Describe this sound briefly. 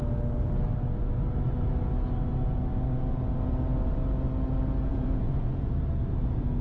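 Mazda RX-8's twin-rotor rotary engine pulling hard at steady high revs, heard from inside the cabin over heavy road and tyre rumble.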